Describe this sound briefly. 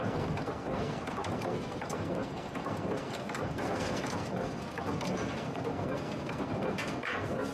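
Mechanical forging press in an axe forge pounding hot steel between its dies, a dense, loud clatter of rapid metal blows.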